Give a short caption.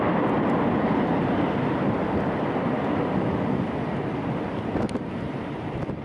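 The four jet engines of a Boeing 747-400F freighter rolling out on a wet runway just after landing.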